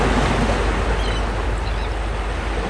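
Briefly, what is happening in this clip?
Sea waves washing in: a steady rush of water that swells and eases.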